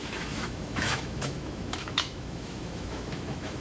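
Playing cards being picked up and slid off a felt table, and casino chips clicking together as they are gathered: a handful of light clicks and soft scrapes.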